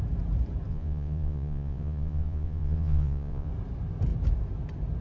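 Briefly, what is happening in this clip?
Steady low rumble of a car's engine and tyres while driving along a road.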